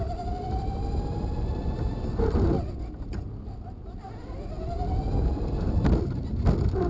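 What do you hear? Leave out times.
Traxxas Slash RC truck driving on pavement, heard from a camera taped to its body. Its electric motor and drivetrain whine, rising and falling in pitch with the throttle, over a loud rumble and rattle from the tyres and chassis.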